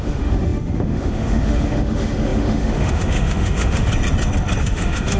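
Diesel locomotive-hauled passenger train running by, a heavy low rumble of engine and wheels. About three seconds in, a rapid, even clatter of wheels on the rails joins it, some seven beats a second.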